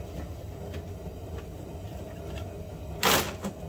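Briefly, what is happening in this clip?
Hand-handling noises: a few sharp clicks and knocks of small objects being moved or set down.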